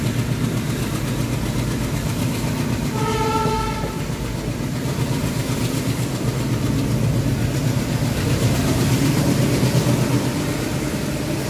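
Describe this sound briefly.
Express passenger train running, heard from on board: a steady rumble of wheels on rail.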